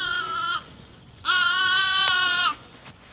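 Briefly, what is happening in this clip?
Zwartbles lambs bleating: about a dozen separate calls with a wavering pitch, some short and some drawn out.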